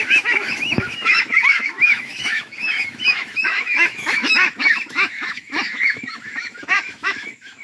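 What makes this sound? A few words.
duck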